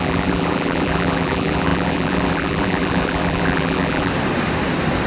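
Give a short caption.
River water rushing steadily, an even wash of noise with no changes.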